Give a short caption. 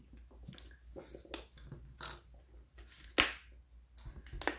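Sporadic light clicks, taps and rustles of small handling noise over a faint low hum.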